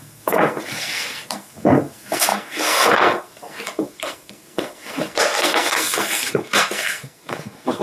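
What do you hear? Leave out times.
Paper shopping bag and cardboard gift box being handled and opened by hand.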